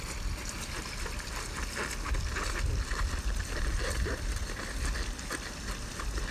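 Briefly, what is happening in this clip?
Wind rumbling on the microphone over a steady hiss of running water, with scattered short slaps and splashes of bare feet and bodies on the wet plastic slide.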